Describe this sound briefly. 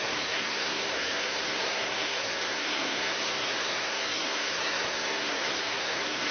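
Lionel O-gauge double-stack train running on tubular three-rail track: the steady rolling hiss of metal wheels on the rails, with a faint low hum underneath.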